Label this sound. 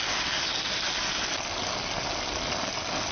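frying food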